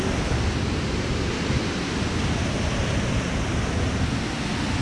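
Steady rush of the Salto del Laja waterfall: a loud, even wash of falling water, heaviest in the low rumble, with no breaks.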